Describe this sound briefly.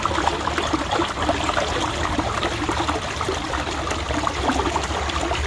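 Fast brook water rushing through a narrow brick-walled sluice channel at the floodgates, a steady rushing noise.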